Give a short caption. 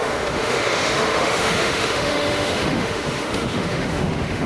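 Steady city traffic noise.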